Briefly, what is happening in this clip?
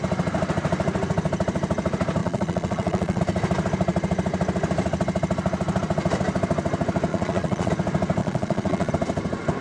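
The 8 hp Fairmont ROC single-cylinder two-stroke engine of a Fairmont M9 railroad speeder running steadily with its fast putt-putt firing rhythm as the car travels down the track.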